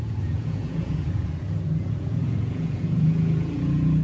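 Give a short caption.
A motor vehicle's engine rumbling.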